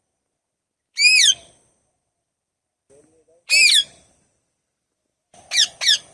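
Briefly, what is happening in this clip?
Indian ringneck parakeets giving short, sharp calls, about seven in all: a quick pair.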